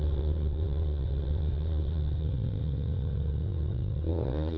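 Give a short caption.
Motorcycle engine running under the rider, its pitch sweeping down and back up several times as it revs through gear changes, over steady road noise.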